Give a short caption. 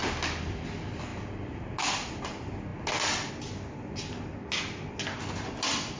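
Plastic cassette tape cases clacking against each other as they are handled, stacked and put into a plastic storage box: irregular sharp clicks.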